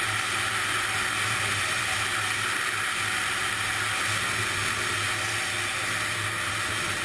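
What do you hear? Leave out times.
Honda ATC 250R three-wheeler's two-stroke single-cylinder engine running under way.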